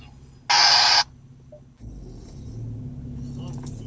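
Vehicle engine running at low speed, heard from inside the cab, with a loud half-second burst of hiss-like noise about a second in. About halfway through, the engine gets louder and stays louder.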